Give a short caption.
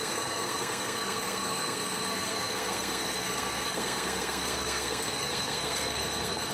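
Compound bubble-film (air bubble wrap) production machine running, a steady mechanical hum and hiss with a constant high whine.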